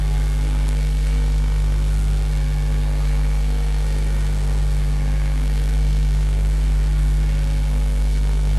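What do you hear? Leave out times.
Steady electrical hum with a stack of evenly spaced overtones, strongest in the low range and unchanging in pitch and loudness.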